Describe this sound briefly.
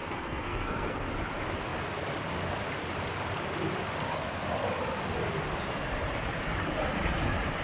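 Mountain creek rushing over rocks in small cascades: a steady, even rush of water.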